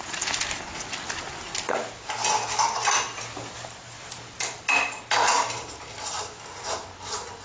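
Light clicks and clinks of handling, with a few sharp knocks, as compact fluorescent bulbs are handled and screwed into a floor lamp's sockets.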